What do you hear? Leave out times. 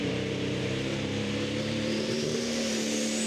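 Turbocharged diesel pulling tractor at full throttle with a high turbo whine.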